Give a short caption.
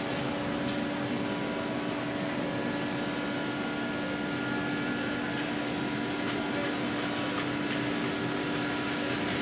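Electric-motor-driven wood dust collector running steadily: an even rush of air from the fan with one constant tone over it.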